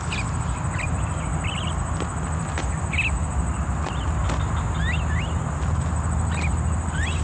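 A steady, high insect whine runs under scattered short bird chirps, some sweeping upward in pitch, with a few light clicks.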